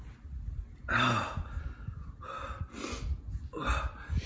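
A man gasping and breathing hard in a few short bursts about a second apart, pained breaths from a mouth burning with an extremely hot pepper chip.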